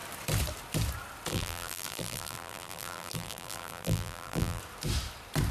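Hatchet chopping through a dead branch: about ten sharp wooden chops, roughly two a second, with a short pause between the third and fourth.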